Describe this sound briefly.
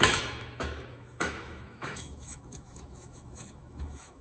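Washed laundry being hung on a drying rack: fabric rustling and light knocks against the rack.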